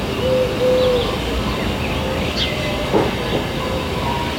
Chemin des Sablons, La Rochelle, France - long 30 neighborhood sound sequence
long neighborhood sound sequence at 10 a.m.
Calm of covid19
ORTF DPA4022 + Rycotte + Mix 2000 AETA = Edirol R4Pro
Nouvelle-Aquitaine, France métropolitaine, France, April 2020